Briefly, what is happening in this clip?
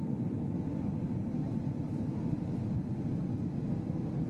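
Steady roar of a Boeing 767-300ER's engines and airflow heard inside the passenger cabin during descent.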